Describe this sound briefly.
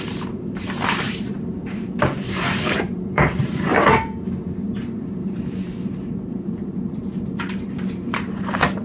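Large sheets of paper being folded and smoothed with a wide bristle brush: intermittent swishes and rustles of paper and bristles, with several sharp taps, over a steady low hum.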